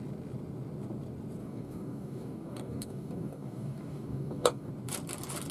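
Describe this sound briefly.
A plastic food tub being handled while raw chicken hearts are tipped into a metal bowl: a few sharp clicks and taps.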